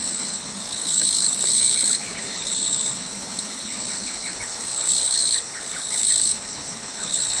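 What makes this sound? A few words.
insect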